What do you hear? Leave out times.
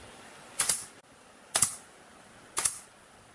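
Pneumatic nail gun firing nails one at a time through a thin sheet into a pine cabinet top.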